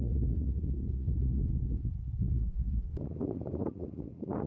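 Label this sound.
wind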